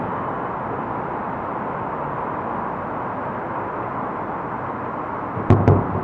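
Distant fireworks: a steady hiss of background noise, then about five and a half seconds in two sharp firework bangs a quarter second apart, each with a low rumble.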